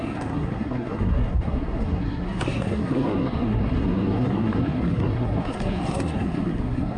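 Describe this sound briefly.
Steady rushing of river water, with a few sharp clicks and faint short high chirps now and then.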